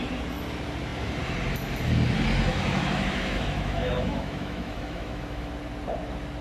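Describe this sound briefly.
Indistinct voices over a steady background hum.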